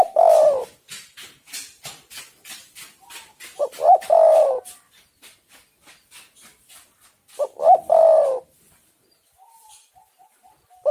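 Spotted dove cooing: four phrases about four seconds apart, each a couple of short notes and then a longer falling coo, the last starting near the end. Faint rapid ticking in the gaps between phrases.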